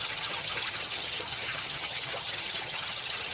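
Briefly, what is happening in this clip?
Water spilling steadily over a cave-style pond waterfall rock (the Cave-006 "Maldives") and splashing into the pond below, an even, unbroken trickling rush.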